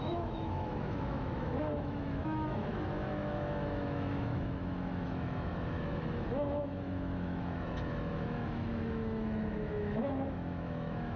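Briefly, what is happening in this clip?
Ferrari FXX K's V12 engine heard from inside the cockpit, running at high revs and upshifting through the upper gears into seventh.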